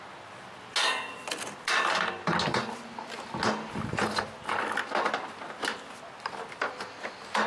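Plastic motor head of a MacAllister wet-and-dry vacuum cleaner being set onto its stainless steel drum and latched shut: a string of sharp knocks and clacks at uneven intervals, the loudest about half a second in.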